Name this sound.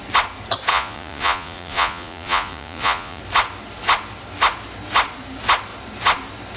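clicking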